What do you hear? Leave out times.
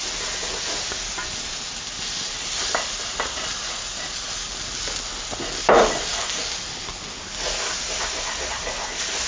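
Onion, green chillies and grated ginger sizzling in a wok as a spatula stirs them, a steady frying hiss with soft scraping.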